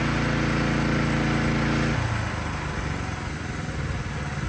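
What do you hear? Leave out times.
Norwood LM30 bandsaw mill's engine running steadily under load as the band blade saws through an eastern red cedar cant, with a rushing hiss of sawdust.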